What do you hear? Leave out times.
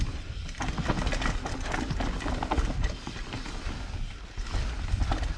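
Trek Slash 8 full-suspension mountain bike descending fast over a rough dirt trail: tyres rolling over roots and rocks, with constant rattling and clattering from the bike over a low wind rumble on the microphone.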